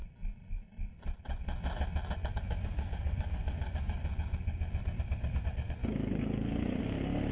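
ATV engine running as the quad is ridden over a rough, rocky trail. About five and a half seconds in it changes abruptly to a louder, steadier engine note.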